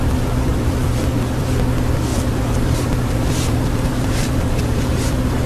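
A steady low mechanical hum, like a fan or motor running, with a few faint, brief high-pitched ticks scattered through it.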